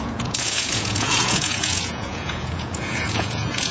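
Heavy metal chains rattling and clinking, starting suddenly about half a second in and easing off after about two seconds in.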